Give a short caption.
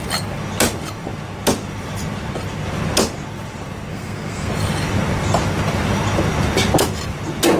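Cleaver chopping marinated goose wing on a thick wooden chopping block.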